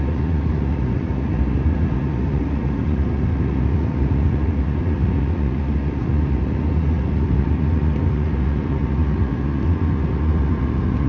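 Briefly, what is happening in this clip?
Steady drone of an Airbus A320's jet engines and airflow, heard inside the passenger cabin. It is a deep, even rumble with a faint steady whine laid over it.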